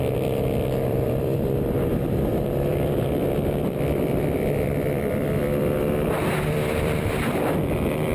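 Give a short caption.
Small motorcycle engine running hard at speed, recorded onboard, its pitch slowly rising and falling with the throttle, over a steady rush of wind on the microphone.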